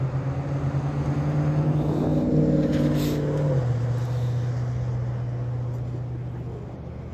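An engine passing by: its steady hum grows louder, drops in pitch about three and a half seconds in, and fades away.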